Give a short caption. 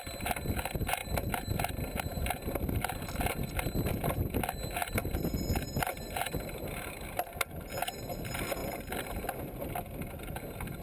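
Wind buffeting a handlebar-mounted camera's microphone as a trail-a-bike rolls along, with a steady rattle of road vibration through the bike.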